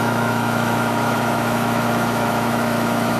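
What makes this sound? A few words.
lawn mower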